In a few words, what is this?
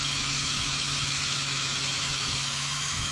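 angle grinder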